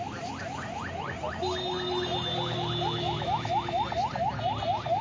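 A rapid, regular chirping, about six short rising chirps a second, with a steady held tone sounding over it from about one and a half seconds in until midway through.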